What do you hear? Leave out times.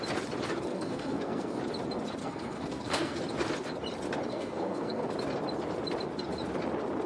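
Vehicle driving along a rough dirt track.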